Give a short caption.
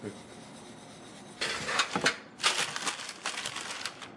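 Dry seasonings being added to a ceramic bowl by hand: a quick pour.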